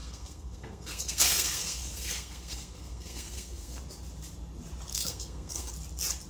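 Rolled felt puzzle mat being handled on a glass tabletop: a short tearing rasp about one and a half seconds in, typical of a Velcro strap being peeled open, then faint brushing and a few brief scratchy rasps as the felt is moved.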